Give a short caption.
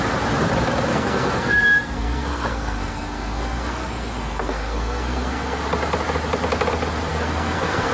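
Jeep Wrangler JL Rubicon engine running at low speed as the 4x4 crawls through deep ruts, its revs rising and falling under load.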